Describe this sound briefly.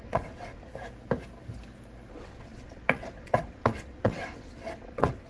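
Wooden spatula knocking and scraping against a nonstick frying pan while stirring chopped garlic and onion in oil: a couple of separate knocks.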